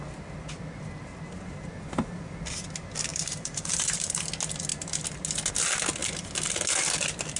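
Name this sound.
foil wrapper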